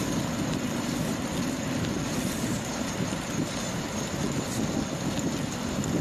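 Wind rushing over the microphone of a camera carried on a moving bicycle: a steady low rumble that does not let up.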